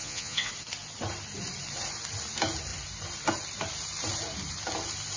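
Wooden spatula stirring chopped onion, garlic and capsicum as they fry in oil in a non-stick pan. The strokes come as faint scrapes, about two a second, starting about half a second in, over a low sizzle.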